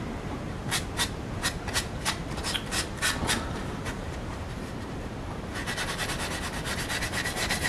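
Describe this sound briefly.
Hand sanding of a small resin figure part with a sanding stick, rubbing away mold lines: a fast run of short back-and-forth strokes.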